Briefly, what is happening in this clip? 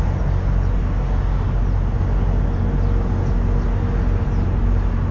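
Steady low rumble of wind buffeting the microphone, mixed with road traffic noise.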